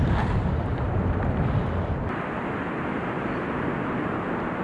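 Wind buffeting the microphone over small waves lapping on a sandy shore. About two seconds in, the low rumble cuts off and a steadier wind hiss carries on.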